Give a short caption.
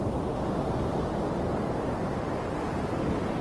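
Steady wash of sea surf breaking on a beach, with wind.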